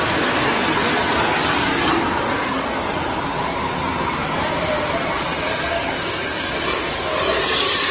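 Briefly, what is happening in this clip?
Loud steady hissing rush on an amateur phone recording of a hospital elevator fire, with faint voices underneath.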